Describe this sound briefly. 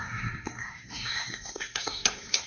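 Birds calling over and over, short calls close together and overlapping.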